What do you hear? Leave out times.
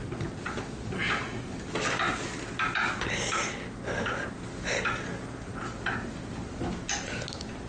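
Metal pots and pans clinking and clanking as they are handled in an open kitchen cabinet.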